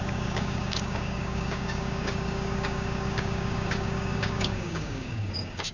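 Backhoe's diesel engine idling steadily, then shut off about five seconds in, its pitch falling as it spins down to a stop. A few light clicks and knocks follow.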